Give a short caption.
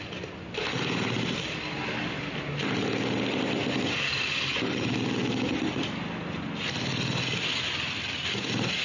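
Electric demolition hammer (jackhammer) chiselling into concrete floor tile.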